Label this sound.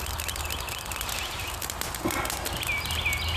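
campfire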